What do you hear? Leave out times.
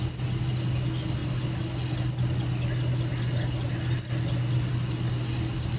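Red avadavat (strawberry finch) calling.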